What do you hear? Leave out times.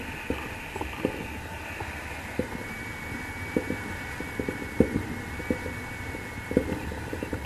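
Wind rushing over the camera microphone in flight on a tandem paraglider, a steady rumbling noise with irregular gusty buffets and a thin steady high tone behind it.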